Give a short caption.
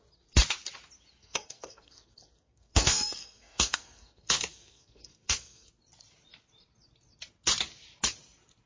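Suppressed gunshots from several shooters firing pistols and rifles: about a dozen irregularly spaced shots, a few of them louder than the rest.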